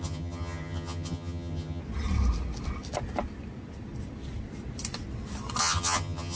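Foam sponge brush dabbing and wiping sealer onto an air-dry clay spoon rest: soft scratchy taps and rubs. The taps are louder just before the end.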